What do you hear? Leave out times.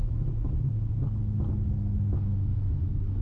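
Procharger-supercharged Corvette C6 LS3 V8 running at low, steady revs, heard from inside the cabin.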